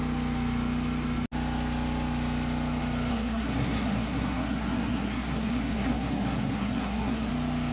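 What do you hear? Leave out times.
An engine running steadily at constant speed.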